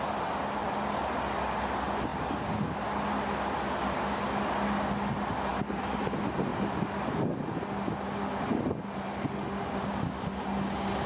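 Diesel locomotive engine of an approaching Union Pacific freight train, a steady low drone that grows slightly louder toward the end, over wind rumble on the microphone.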